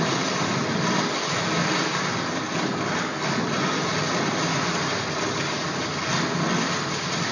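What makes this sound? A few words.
installation soundtrack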